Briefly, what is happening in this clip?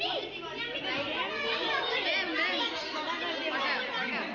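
A crowd of children chattering and calling out all at once, many high voices overlapping without a pause.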